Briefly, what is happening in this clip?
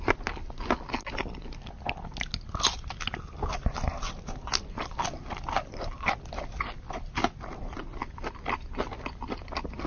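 Close-miked crunching and chewing of crispy fried chicken.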